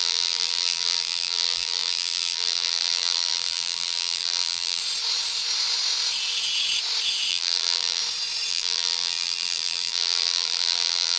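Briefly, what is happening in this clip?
Handheld electric angle grinder with a cutting disc running steadily with a high whine, used to trim a motorcycle step-grill bracket.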